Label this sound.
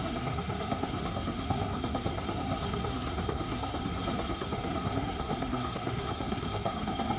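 washing machine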